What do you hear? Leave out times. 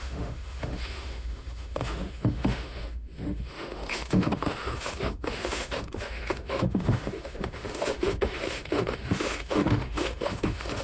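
Hands squishing slime.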